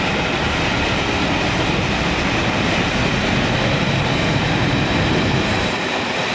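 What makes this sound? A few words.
diesel train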